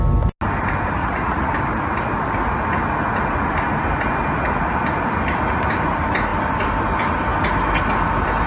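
InterCity 225 train standing at the platform: a steady electrical hum with a faint whine, and light irregular ticking that grows more frequent. It follows a sudden cut, less than half a second in, from the low rumble and tones of the moving train.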